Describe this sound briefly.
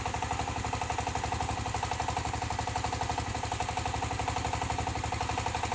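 Diesel engine of a mini crawler tractor running steadily with a rapid, even chugging beat while it drives the backhoe arm's hydraulics.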